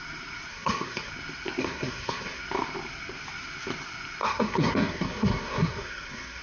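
Kitchen handling sounds at the stove as spices go into a steel saucepan: a sharp knock about a second in, scattered light taps and clinks, then a louder run of knocks and clatter from about four and a half to six seconds in.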